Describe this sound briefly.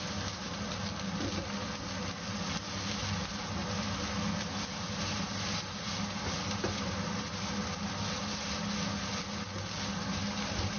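Beef fried rice sizzling in a nonstick wok as a silicone spatula stirs and scrapes it. A steady low hum runs underneath.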